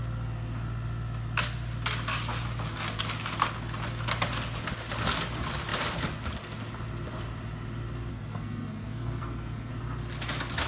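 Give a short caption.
Hyundai 140LC-9A excavator's diesel engine running steadily while it tears down a wooden shed.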